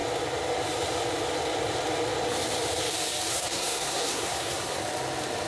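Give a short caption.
Metal spatula scraping and knocking in a large iron wok of hot chilli oil, with a steady sizzle and bubble from the wok.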